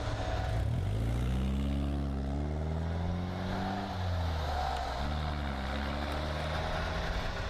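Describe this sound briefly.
A classic car's engine revving and pulling away, its pitch rising in steps as it accelerates through the gears.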